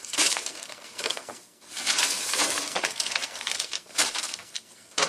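Paper takeout bags rustling and crinkling as they are handled, opened and unpacked, in irregular bursts.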